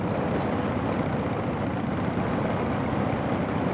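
Harley-Davidson Fat Boy V-twin running steadily at cruising speed, its rapid exhaust pulses mixed with wind rush.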